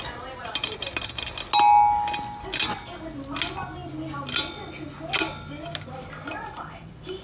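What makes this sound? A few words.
thermos jar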